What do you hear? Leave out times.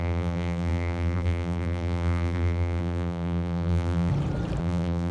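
Steady low drone of boat engines on the river over a bed of water noise.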